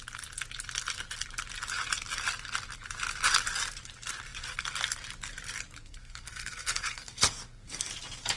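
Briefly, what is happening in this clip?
Clear plastic parts bag crinkling and rustling as it is handled and opened.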